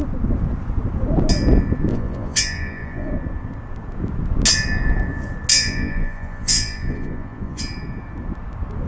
Soundscapes > Nature
tetherball chain blowing in the wind
DR05X, field, tascam